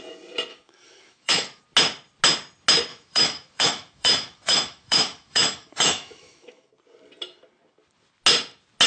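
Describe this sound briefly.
Hand hammer striking a hand-held punch to drive it through a red-hot steel round bar over a slotted bolster on the anvil, each blow a sharp metallic strike with a short high ring.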